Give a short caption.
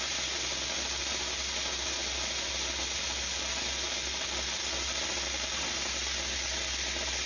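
Dry ice blasting nozzle hissing steadily as it blasts paper and glue off brick, over a steady low engine rumble.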